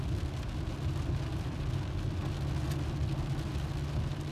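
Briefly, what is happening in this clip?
Rain and the hiss of tyres on a wet road, heard from inside a moving car over the steady low hum and rumble of its engine and the road.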